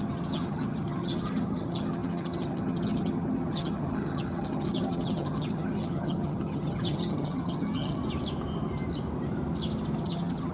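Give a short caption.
Outdoor ambience: many small birds chirping over a steady low hum.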